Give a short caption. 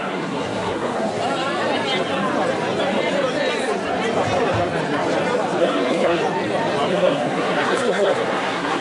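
Chatter of many people talking at once in a room, a steady hubbub of overlapping voices.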